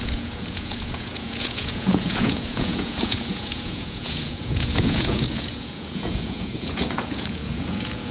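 Caterpillar 349F excavator's diesel engine running under load as the bucket tears a large stump from the ground, with roots and wood cracking and snapping and soil breaking away in a dense run of sharp cracks.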